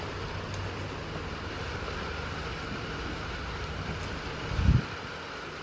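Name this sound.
ambient noise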